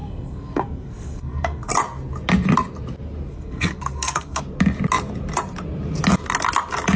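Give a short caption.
Hard plastic clicks and knocks as an acrylic lipstick holder is handled and lipstick tubes are set into its compartments.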